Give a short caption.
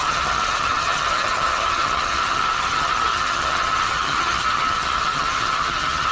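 Water rushing and a rider sliding through an enclosed water-slide tube, a loud steady hiss.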